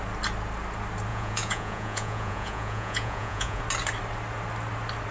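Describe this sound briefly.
A metal spoon clicking against a glass bowl now and then while eating, about a dozen light, irregular clicks, over a steady low hum.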